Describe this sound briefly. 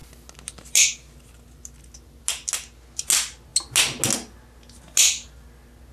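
Civivi Vision FG folding knife being opened and closed by hand: a series of sharp clicks and snaps as the blade swings out and locks and is folded shut.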